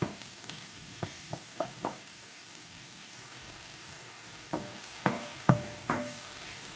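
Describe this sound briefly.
Sliced mushrooms and onions sizzling in butter in a nonstick skillet, stirred with a wooden spoon that scrapes and knocks against the pan at irregular moments.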